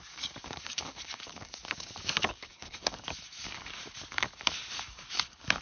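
Paper and a clear plastic binder sleeve being handled: irregular rustling, crinkling and light scraping as a replica wartime ration book is slid into the sleeve.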